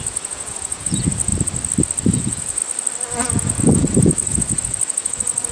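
A steady high-pitched, rapidly pulsing buzz of insects, with a couple of short falling chirps near the start. Irregular low rumbles come and go underneath and are loudest about three and a half seconds in.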